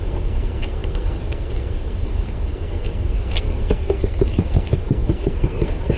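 A quick run of about a dozen light, evenly spaced taps, roughly six a second, over a steady low rumble, followed near the end by a short rush of water.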